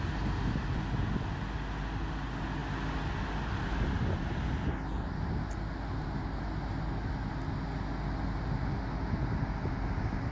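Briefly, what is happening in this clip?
Volvo EC300E tracked excavator's diesel engine and hydraulics working as its demolition grab tears into timber and brick rubble.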